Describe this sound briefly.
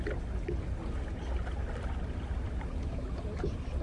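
Boat on the lake: a steady low rumble with a few faint, short knocks scattered through.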